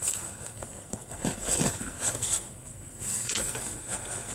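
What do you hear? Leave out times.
Wooden arrows being pulled out of a plastic-wrapped foam archery target: a series of short scraping rasps.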